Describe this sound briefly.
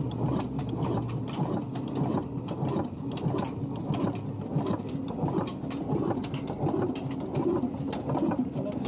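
Old black single-cylinder horizontal diesel engine with a large flywheel running, a steady rhythmic knocking and clatter.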